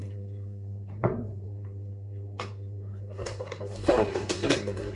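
A metal spoon knocking and scraping in a small glass bowl while stirring a yogurt sauce: one sharp knock about a second in, then a cluster of clinks and scrapes near the end, over a steady low hum.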